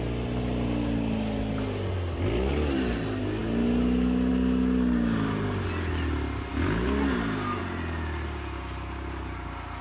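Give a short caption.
Rock buggy's engine revving up and dropping back again and again, about eight swells, as it crawls its big tyres up and over granite boulders.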